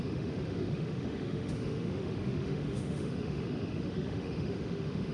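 Steady cabin noise of a jet airliner in flight: turbofan engine and airflow noise heard from inside the cabin as an even, low rush.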